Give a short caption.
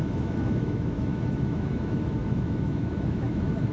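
Steady cabin noise inside a Boeing 757-200 on final approach, with flaps and landing gear extended: a low, even rumble of engines and rushing air. A faint steady whine sits above it.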